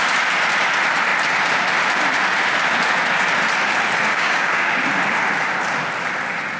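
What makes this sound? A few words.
applause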